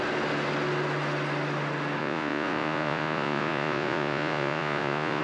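Mondial Turismo scooter's small single-cylinder engine, bored out to 80cc, running steadily at cruising speed, under a steady rush of wind and road noise.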